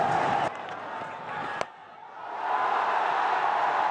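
Stadium crowd cheering, cut off abruptly less than a second in. Near the middle comes a single sharp crack of cricket bat on ball, and the crowd noise swells up again after the shot.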